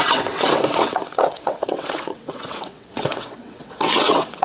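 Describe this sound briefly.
Spoon stirring thick, wet chilli-mustard masala paste through whole tender nutmegs in a metal plate: irregular squelching and scraping, with a few sharp clicks of the spoon against the plate.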